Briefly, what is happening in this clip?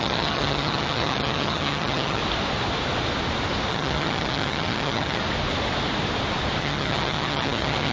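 Steady rush of running water from a garden stream or waterfall.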